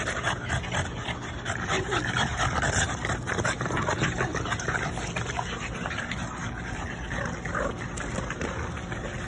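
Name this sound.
dog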